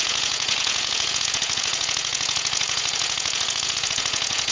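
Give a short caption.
A cold 75cc Suffolk two-stroke stationary engine driving a small air compressor: a short burst of firing dies away.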